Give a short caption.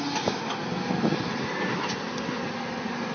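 Caterpillar hydraulic excavator's diesel engine running steadily under load as it digs and swings.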